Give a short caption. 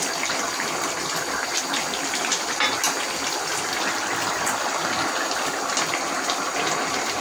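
A pot of curry cooking on a gas stove, giving a steady hissing, bubbling noise. Several sharp clinks of a metal spatula against the pot are scattered through it.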